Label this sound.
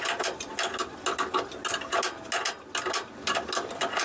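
hand tools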